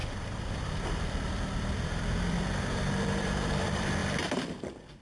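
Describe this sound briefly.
Minivan engine running at low speed, rising slightly.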